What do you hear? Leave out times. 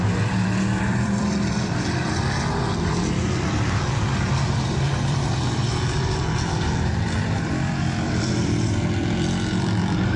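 Engines of several stock cars racing together. The loud, steady mix of engine notes swells and fades as the cars pass.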